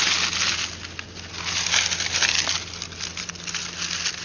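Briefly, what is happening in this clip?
Small campfire of dry twigs, grass and palm fronds crackling and snapping.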